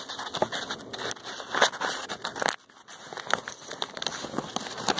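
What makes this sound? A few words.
foil wrapper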